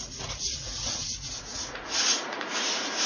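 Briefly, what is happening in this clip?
Hobby servo motors of a 3D-printed quadruped robot dog buzzing and whirring as it shifts its legs.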